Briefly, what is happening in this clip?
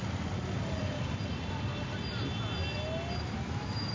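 Many motorcycles riding past in a long procession: a steady dense rumble of engines, with single bikes revving up and down as they pass.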